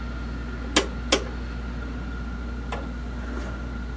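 Detented rotary time-base switch on a vintage Tektronix oscilloscope plug-in clicking as it is turned: two clicks close together about a second in and a third near three seconds. A faint steady hum and a faint high tone run underneath.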